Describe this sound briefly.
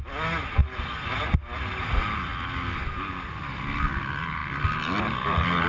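Motocross dirt bike engine revving up and down again and again, heard from a helmet-mounted camera.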